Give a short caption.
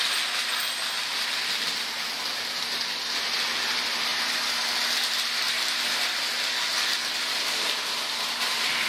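Toy electric trains running on an O-gauge tinplate three-rail layout: a steady whirring, rushing rolling noise with a faint low hum under it.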